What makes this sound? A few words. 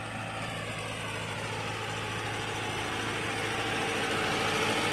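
tractor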